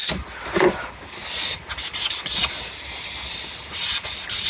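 Marker pen rubbing across sketchbook paper while shading, in short strokes: a quick run at the start, a few more midway and again near the end. There is one brief, louder knock about a second in.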